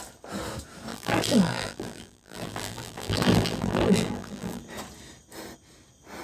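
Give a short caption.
A man groaning and exhaling heavily without words: a few drawn-out groans that fall in pitch.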